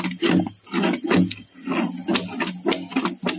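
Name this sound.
machete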